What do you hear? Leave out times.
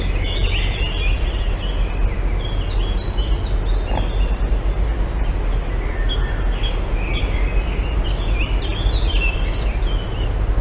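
Small woodland birds singing faintly, quick runs of short high notes in two spells, over a steady low rumble of the trail camera's own noise.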